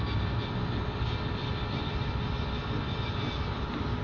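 Small pen-style electric precision screwdriver running with a steady high whine as it drives a screw into the drone frame, stopping about three and a half seconds in.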